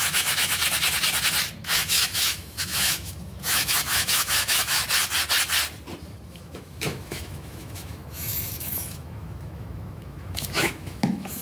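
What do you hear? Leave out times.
Stiff plastic scrub brush scrubbing a wet, soapy shag rug in rapid back-and-forth strokes.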